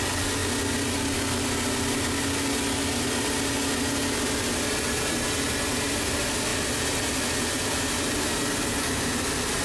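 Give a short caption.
Steady loud whooshing noise with a low hum inside a train's toilet: the hand dryer blowing over the train's running noise.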